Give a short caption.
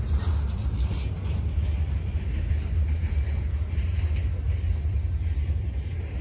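Freight cars of a long CSX train rolling past close by: a steady low rumble of steel wheels on the rails.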